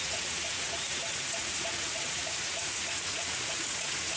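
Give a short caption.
Heavy rain falling steadily, an even hiss.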